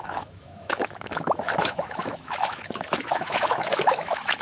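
Hand splashing and swishing a plastic toy vehicle through muddy water in a plastic tub: irregular splashes and sloshing that start about a second in.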